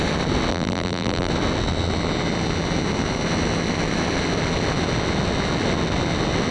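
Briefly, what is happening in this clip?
HobbyZone Super Cub RC airplane in flight, heard from a camera mounted on the plane: a steady high electric-motor whine and propeller buzz over rushing wind.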